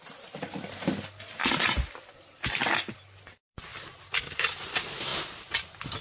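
Hoe chopping into forest soil and roots while digging out a wild yam: a few sharp strikes, the loudest about one and a half seconds in, then a run of lighter knocks, with brush and leaves rustling between.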